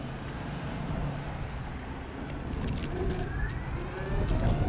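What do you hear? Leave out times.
Electric skateboard rolling on asphalt: a steady low rumble of the wheels on the road with wind on the microphone, and a motor whine that glides up and down in pitch.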